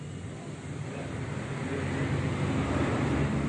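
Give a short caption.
A motor vehicle passing by.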